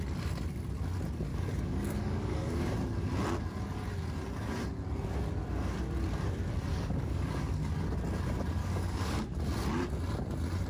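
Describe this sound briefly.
Mega truck engines revving hard, the pitch sweeping up and down in several runs.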